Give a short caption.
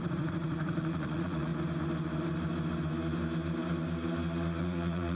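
A TBS Discovery quadcopter's electric motors and propellers, heard from the onboard camera, give a steady droning whine.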